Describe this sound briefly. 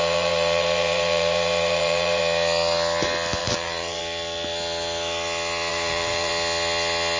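A steady hum made of many even tones.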